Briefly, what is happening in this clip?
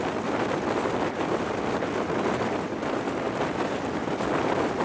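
Steady rush of wind buffeting a microphone held out of the window of a High Speed Train running at speed, mixed with the train's running noise.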